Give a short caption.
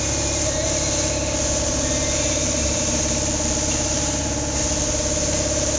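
Steady hiss of compressed air over a constant machine hum: spray-painting air equipment running.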